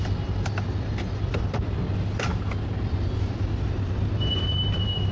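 A run of sharp plastic clicks and snaps as Mazda CX-5 dashboard trim clips are worked loose, the loudest about two seconds in, over a steady low hum. Near the end comes a brief high, steady tone.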